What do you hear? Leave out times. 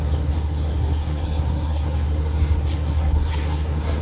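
Shoreline ambience.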